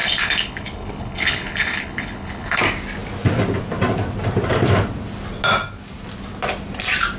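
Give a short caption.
Hen's eggs being cracked one after another and their shells broken open over a glass bowl: a series of sharp, irregular cracks and clicks, with small clinks against the glass.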